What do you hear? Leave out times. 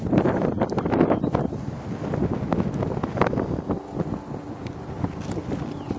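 Wind buffeting the camera microphone: an uneven low rush with many short crackles as the gusts hit.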